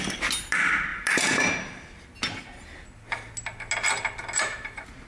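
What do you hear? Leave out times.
Cordless impact wrench running on the front suspension's spindle and ball-joint nut: two short bursts.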